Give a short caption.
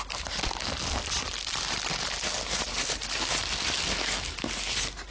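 Plastic mailer bag crinkling and tearing as it is slit and pulled open with a pocket knife, in irregular rustles and sharp crackles.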